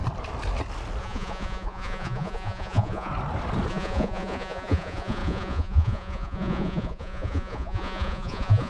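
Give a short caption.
Wind buffeting the microphone over water sloshing and splashing against a small boat's hull, with many short splashes and knocks as a giant trevally is held alongside.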